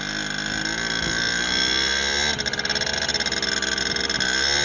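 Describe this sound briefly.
Simson S50's 50 cc two-stroke single-cylinder engine running under way on a test ride, after a new carburettor float and new contact breaker points cured its stalling.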